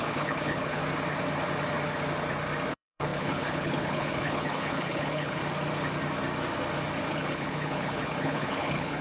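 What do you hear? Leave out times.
Fire engine running steadily with a low hum.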